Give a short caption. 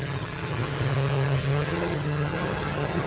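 Can-Am Maverick 1000 side-by-side's V-twin engine, heard from inside the open cab, pulling hard through sand with the revs rising and falling.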